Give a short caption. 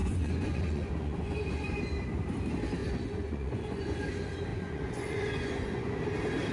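CSX mixed freight train of boxcars, covered hoppers and tank cars rolling past close by: a steady rumble of wagons with repeated clacks of wheels over rail joints and brief high wheel squeals now and then.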